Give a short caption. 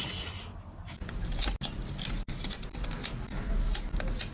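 Printed paper labels from a small thermal label printer being handled.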